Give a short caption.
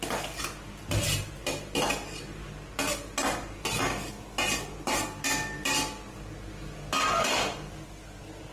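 Stainless steel spoon and plate clinking and scraping against a steel mixer-grinder jar in quick, irregular strokes as roasted raw papaya pieces are scraped off the plate into the jar.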